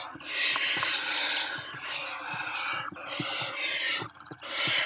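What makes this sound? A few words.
barn owl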